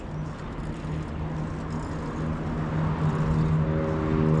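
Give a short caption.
Wind rushing over the camera microphone and tyre noise from a bicycle riding along a paved street, growing louder as the bike picks up speed.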